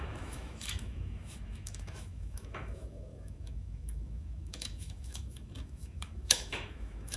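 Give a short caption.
Light metal clicks and clinks of small steel parts being handled.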